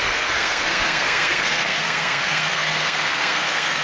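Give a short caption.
Water falling and spraying down a pothole shaft: a steady rush like heavy rain.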